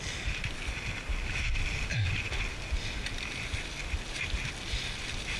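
Mountain bike tyres rolling over a path of dry fallen leaves, a steady rustling crackle with scattered clicks and low knocks from the bike over bumps, loudest about one and a half to two and a half seconds in.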